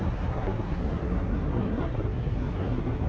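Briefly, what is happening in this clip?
Wind buffeting the microphone over a steady wash of surf surging against the rocks below.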